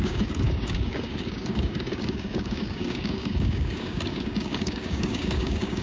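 Wind buffeting the microphone outdoors: an irregular low rumble that swells and fades in gusts, with faint scattered clicks.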